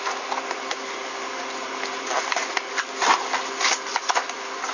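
Clear plastic blister packaging being handled, with irregular crinkles and clicks that gather about two to four seconds in. A steady low hum runs underneath throughout.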